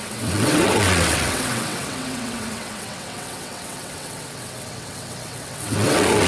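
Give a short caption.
A Pontiac Grand Am's engine running with the hood up after a fresh oil change.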